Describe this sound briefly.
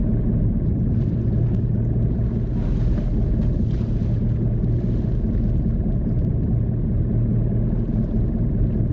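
Wooden fishing boat's engine running steadily with an even low hum, with wind noise on the microphone and the sea around the hull.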